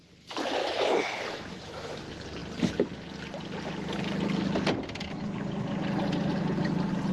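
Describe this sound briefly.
A boat's motor running steadily under way, a constant low hum.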